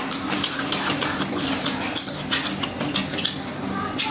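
Close-miked chewing of boiled pork intestine: irregular crisp, wet crunching clicks two or three times a second as the chewy, crunchy intestine is bitten through, over a faint steady low hum, with a short low bump right at the start.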